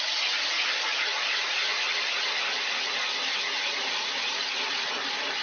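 Power ice auger running steadily at full power as its bit drills down through about a foot of lake ice.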